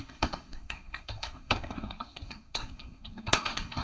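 Typing on a computer keyboard: an uneven run of key clicks, with one louder keystroke about three and a half seconds in.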